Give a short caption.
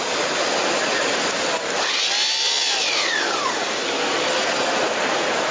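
Lindhaus Aria canister vacuum running steadily with its motorized power head on a hard tile floor.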